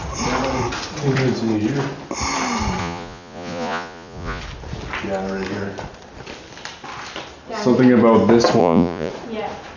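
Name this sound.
speech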